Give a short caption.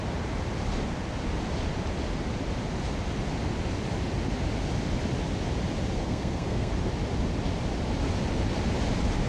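Large ocean waves breaking in a steady, continuous wash of surf, with wind rumbling on the microphone.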